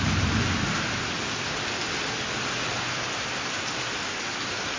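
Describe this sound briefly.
Steady rain.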